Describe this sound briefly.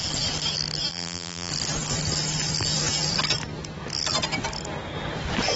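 Fishing reel being cranked to bring in a hooked bass: faint mechanical ticking and whirring of the reel's gears.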